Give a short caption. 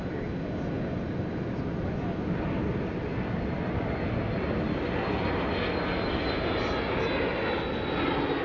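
Jet aircraft engine noise, steady and slowly growing louder.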